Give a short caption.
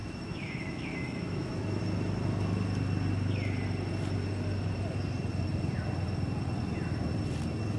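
Outdoor ambience.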